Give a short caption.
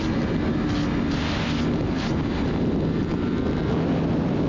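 Sport motorcycle running at speed, its engine a steady loud drone mixed with wind noise on the microphone.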